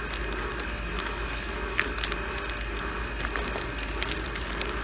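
Clear plastic bagging film crinkling and crackling as it is handled and a wet laminate is slid inside it, many small sharp crackles scattered through, over a steady low hum.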